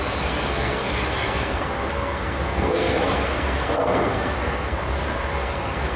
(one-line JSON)
{"title": "Binckhorst Harbour, Saturnusstraat", "date": "2011-11-24 15:00:00", "description": "Metal thrown into truck. harbour ambience.", "latitude": "52.07", "longitude": "4.35", "altitude": "2", "timezone": "Europe/Amsterdam"}